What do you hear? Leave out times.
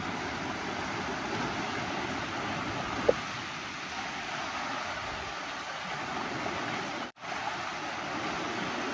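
River rapids rushing over granite boulders.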